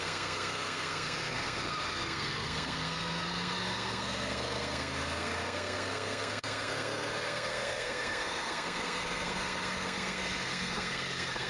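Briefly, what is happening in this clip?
A 1998 Honda VFR800's V4 engine, heard from on board while riding. Its revs rise and fall repeatedly through the bends, over steady wind noise.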